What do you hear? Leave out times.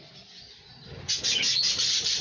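Budgerigars calling.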